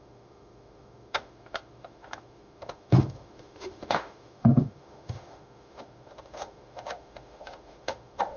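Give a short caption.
Kitchen food-preparation handling: scattered light clicks and knocks.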